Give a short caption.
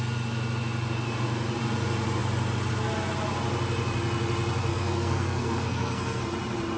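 Dodge Charger Hellcat's supercharged 6.2-litre Hemi V8 idling just after being started, its idle easing down a little as it settles. It runs smoothly with no knocking, a good sign after the engine lost all its oil through a burst oil cooler.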